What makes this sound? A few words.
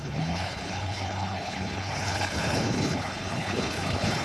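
combine harvester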